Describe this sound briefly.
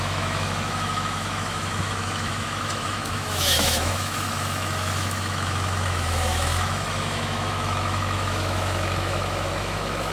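Bobcat E42 compact excavator's diesel engine running steadily while the machine works, its low note swelling several times, with a steady higher whine above it. A few brief knocks and scrapes come from the bucket and thumb working at the logs and brush.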